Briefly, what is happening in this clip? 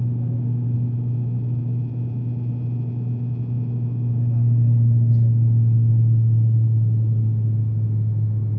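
Turboprop airliner's engines and propellers droning steadily, heard inside the cabin.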